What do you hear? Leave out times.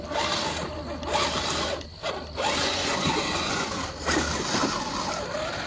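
Electric motors and geared drivetrains of two RC scale crawler trucks whining in stop-start bursts, pitch rising and falling with the throttle, as they crawl over rocks through a shallow creek with splashing water and tyres scrabbling on stone.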